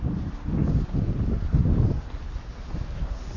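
Wind buffeting the camera's microphone: an irregular low rumble that swells and dips in gusts.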